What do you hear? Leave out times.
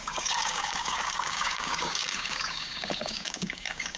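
Scattered clicks and handling knocks.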